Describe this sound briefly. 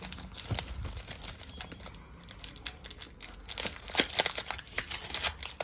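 Cardboard perfume box being opened by hand: paper and cardboard packaging tearing, crinkling and rustling, with many small clicks and scrapes as the bottle is worked out.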